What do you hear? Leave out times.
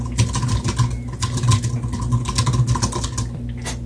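Typing on a computer keyboard: a continuous run of keystrokes broken by several brief pauses, over a steady low hum.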